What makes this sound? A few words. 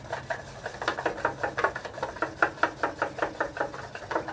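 paint stirring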